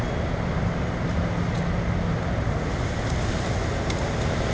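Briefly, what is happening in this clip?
Steady outdoor background noise: a low rumble under an even hiss.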